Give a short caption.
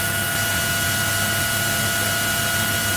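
Steady helicopter cabin noise: a constant low drone and hiss with several steady whining tones, unchanging throughout.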